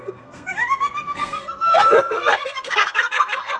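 A person laughing. First comes a drawn-out high squeal that rises in pitch, then a quick run of short laughs, several a second.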